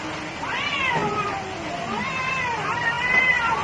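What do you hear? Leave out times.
Cats yowling at each other in a fighting standoff: long, wavering howls that rise and fall in pitch, about seven of them one after another with short gaps, some overlapping.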